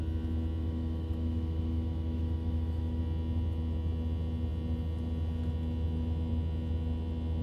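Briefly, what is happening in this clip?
Cabin noise of a Boeing 737-800 climbing out after takeoff, heard from a window seat beside its wing-mounted CFM56-7B engine: a steady, loud low drone with a hum of several steady tones above it.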